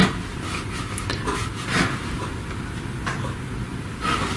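A few faint brush strokes of a wet round watercolor brush across textured cold-press paper, over near silence.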